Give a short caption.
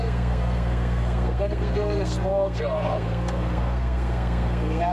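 Bobcat S185 skid-steer's diesel engine running steadily, heard from inside its cab.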